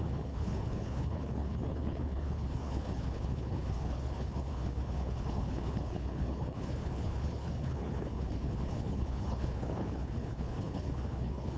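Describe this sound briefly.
Steady rush of wind and engine noise from a Kawasaki ZZR1400 motorcycle being ridden, with no change in pace.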